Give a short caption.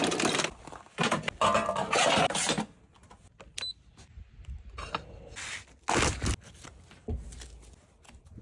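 Handling noises from food preparation and grilling: short scrapes, clatters and clinks.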